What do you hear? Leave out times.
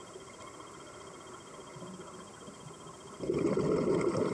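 Scuba diver breathing through a regulator underwater.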